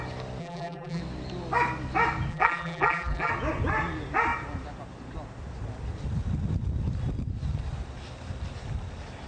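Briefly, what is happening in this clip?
A dog barking in quick bursts of several barks each, about seven bursts with short pauses between them, over a steady low hum.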